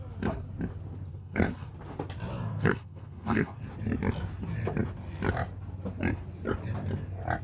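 Pigs grunting while they feed, a dense run of short, irregular grunts.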